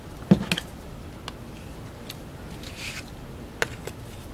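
A spreading tool scrapes whipped spackle across a plastic stencil with a soft hiss, and gives a few light clicks as it taps and lifts off the stencil.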